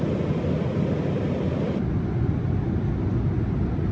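Steady airliner cabin noise in flight, a low even rush of engine and airflow noise heard from inside the cabin. About two seconds in the sound changes abruptly to a deeper rumble, where one clip cuts to another.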